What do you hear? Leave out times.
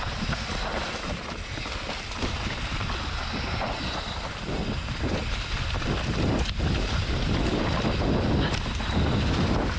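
Wind rushing over the microphone and mountain-bike tyres running on a loose dirt trail during a fast descent, with the bike clattering and knocking over bumps throughout.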